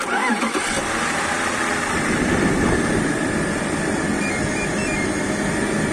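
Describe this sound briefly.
BMW M52TU straight-six engine running at a steady idle, heard close up in the engine bay.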